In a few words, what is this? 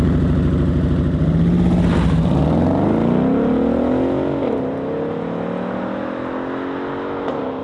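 car engine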